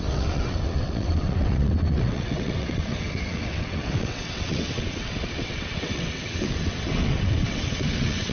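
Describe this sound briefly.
Covered hopper cars of a freight grain train rolling along the track, their steel wheels making a steady rumble on the rails with a faint high wheel squeal over it.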